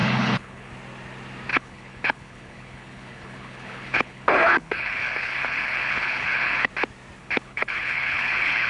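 Fire-department radio traffic on a scanner with no voice: a loud burst of hiss and hum cuts off about half a second in. Then come scattered clicks and short squelch bursts as transmitters key up and drop, with two longer stretches of open-channel hiss around the middle and near the end.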